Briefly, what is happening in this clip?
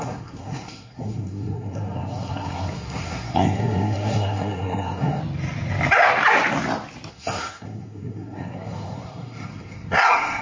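Pembroke Welsh corgis squabbling.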